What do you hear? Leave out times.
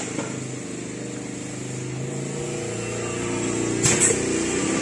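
Semi-automatic pneumatic piston filling machine running two fill cycles.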